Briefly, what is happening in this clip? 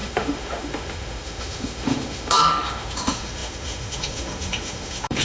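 Knife scraping the skin off a boiled pig tongue in a metal bowl of water, with wet splashing and a few sharp clinks.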